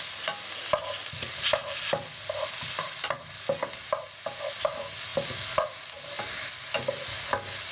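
Chopped onions sizzling in hot oil in a pan, with a spoon knocking and scraping against the pan as they are stirred, about two or three knocks a second.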